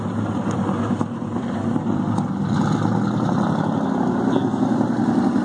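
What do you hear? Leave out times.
Pickup truck engine running steadily, its level swelling and easing a little at times.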